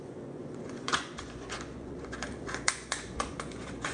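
Crinkling and crackling of a clear plastic packaging bag being handled and opened by hand, a run of sharp irregular crackles starting about a second in.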